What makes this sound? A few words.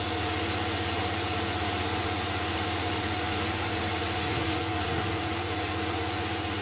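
CNC mill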